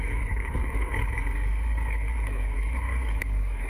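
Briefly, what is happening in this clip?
Pitster Pro 140cc pit bike's single-cylinder four-stroke engine running under way, its pitch rising and falling with the throttle.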